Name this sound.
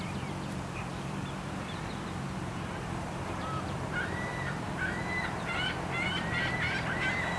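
bird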